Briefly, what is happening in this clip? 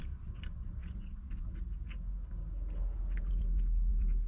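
A person chewing a soft gulab jamun close to the microphone.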